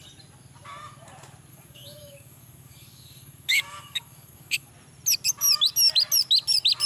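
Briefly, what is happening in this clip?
Male orange-headed thrush singing in short bursts of fast, varied whistled notes.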